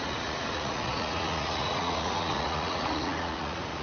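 Pet grooming blow dryers running: a steady rush of air with a faint high whine.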